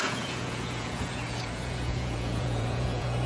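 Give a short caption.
Friedrich window air conditioner running.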